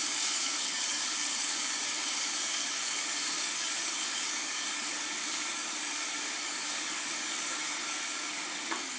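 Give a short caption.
Vacuum hopper loader for green coffee beans switched on with a click: its suction motor spins up, runs loud and steady with a hum.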